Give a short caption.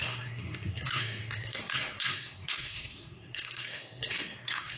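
Irregular sharp clicks and short scraping rattles of plastic Lego bricks being handled and fitted together, with small pieces set down on a tile floor.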